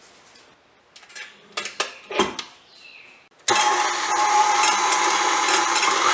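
A few clicks and knocks as the whisk and head of a KitchenAid Artisan stand mixer are set in place, then, about three and a half seconds in, the mixer switches on abruptly and its motor and wire whisk run steadily, whipping egg whites toward stiff peaks, growing louder near the end.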